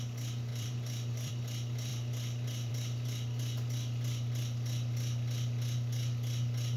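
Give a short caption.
Whirlpool top-load washing machine draining and spinning its load.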